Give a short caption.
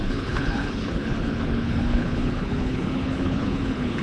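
City street traffic.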